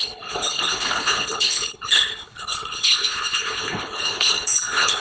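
Folded paper slips rattling and tumbling inside a glass jar being shaken by hand, with irregular clinks and knocks against the glass; the sharpest knocks come about one and a half seconds in and near the end.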